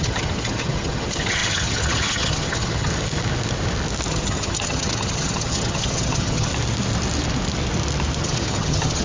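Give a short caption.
Whole frogs sizzling as they are laid on a hot, wet stone slab over a wood fire, with the fire crackling.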